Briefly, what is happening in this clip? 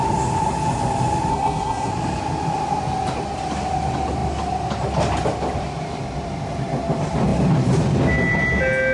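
Siemens C651 metro train running along the track, heard from inside the carriage.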